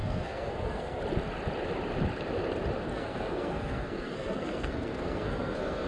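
Steady wind buffeting the microphone over the rush of the river current around the wading angler.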